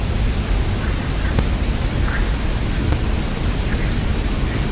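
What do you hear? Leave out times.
Loud, steady hiss and rumble of wind on the microphone.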